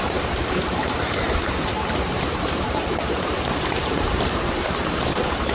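Pestle pounding in a small mortar: irregular light knocks, two of them louder, about three seconds in and near the end, over the steady rush of a shallow stream.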